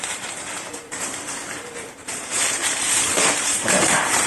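Rustling and crinkling of a white packaging sheet being handled, starting about halfway through, with a few sharp crackles near the end.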